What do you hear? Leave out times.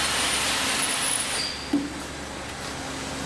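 Thermoforming machine running through its cycle over a steady low hum.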